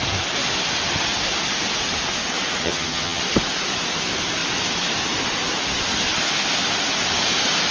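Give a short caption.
Steady rushing of a small waterfall spilling into a creek pool, with two brief knocks.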